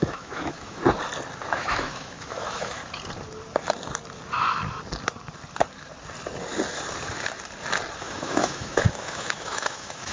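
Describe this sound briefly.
Leaves and grass rustling and crackling as someone pushes through dense ferns and undergrowth, with irregular sharp clicks and knocks from handling and footsteps.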